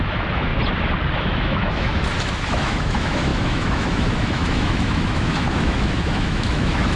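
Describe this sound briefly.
Wind buffeting the microphone and water rushing and splashing past the hulls of a Paper Tiger catamaran sailing fast.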